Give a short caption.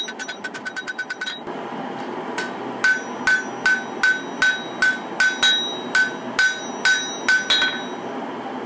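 Hand hammer beating a red-hot katana blade on a steel anvil to forge its bevels.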